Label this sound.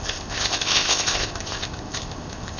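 foil wrapper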